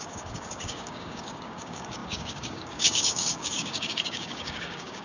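Shaker bottle of coarse salt, pepper and garlic rub being shaken over a rack of beef short ribs: a run of quick, dry, hissing rattles about two and a half seconds in.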